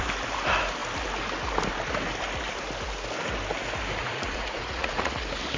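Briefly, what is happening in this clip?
Hiker's boots fitted with crampons tramping downhill through deep snow: soft irregular crunching steps over a steady rushing noise.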